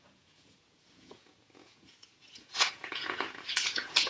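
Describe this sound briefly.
Pages of a large picture book being turned by hand.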